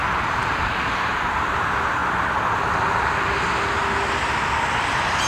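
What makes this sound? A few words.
ambient noise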